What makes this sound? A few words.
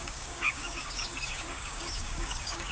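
bird flock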